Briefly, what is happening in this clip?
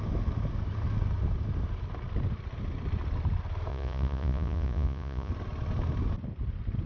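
KTM 250 Adventure's single-cylinder engine running steadily at riding speed, mixed with wind noise on the microphone.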